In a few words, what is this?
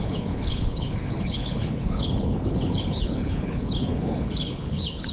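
thunder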